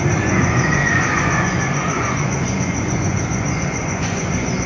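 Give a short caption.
A steady, high-pitched insect trill, evenly pulsed.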